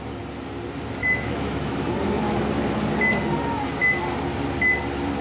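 Panasonic Inverter microwave oven running with a steady hum. Four short high beeps come from it, one about half a second in and three in the second half.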